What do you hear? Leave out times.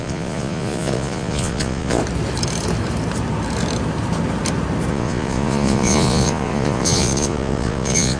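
Metal hand tools clinking as a socket and extension are fitted to a ratchet wrench.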